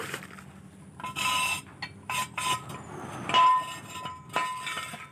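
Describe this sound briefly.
Scissor jack being wound down with its crank rod to lower the car, a grinding mechanical tool noise.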